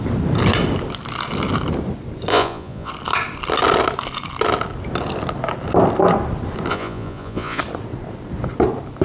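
A spoon scraping chocolate drops out of a small bowl into a mixing bowl of chocolate cake batter, then gently folding them into the batter: scattered soft clicks and scrapes at irregular moments.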